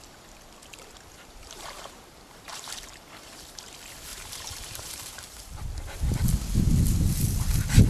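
A dog panting and rustling in grass close by, over a loud low rumble. Both come in about six seconds in, after a near-quiet start with a few faint clicks.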